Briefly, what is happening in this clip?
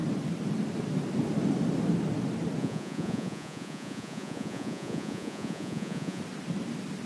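Steady tropical rain hissing.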